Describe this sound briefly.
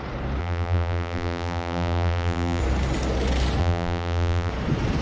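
Wind buffeting the microphone at an exposed lookout: an even hiss.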